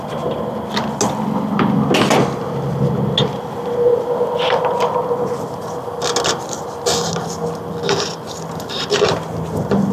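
Irregular clicks and knocks of hands working a spring hose clip and rubber fuel line off the fuel valve nipple on a small engine. The loudest clicks come about 2 seconds in and again near the end, over a faint steady low hum.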